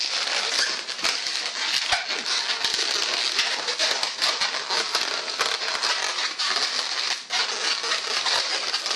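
Long latex twisting balloons squeaking and crackling as they are twisted, rubbed and handled close to the microphone: a continuous dense crackle of many small rubbery squeaks, with a brief lull a little before the end.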